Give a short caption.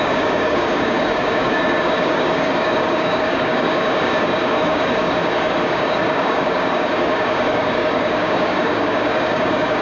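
Baby Axelson engine lathe running under power while a tool turns down an aluminum bar, a steady mechanical hum with a constant whine and the noise of the cut.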